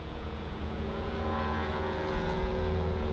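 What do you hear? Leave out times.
North American Harvard (T-6 Texan) trainers' radial engines at full power on takeoff, four aircraft passing one after another. The engine note drops in pitch as each one goes by.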